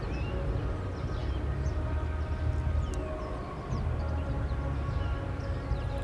Soundscapes > Urban
20251024 PalauSantJordi SoundTesting Birds Noisy
Urban Ambience Recording in collab with EMAV Audiovisual School, Barcelona, November 2026. Using a Zoom H-1 Recorder.